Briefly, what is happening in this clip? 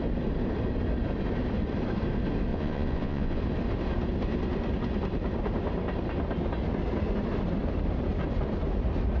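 Freight cars of a long mixed freight train rolling past: a steady rumble of steel wheels on rail, with occasional clicks.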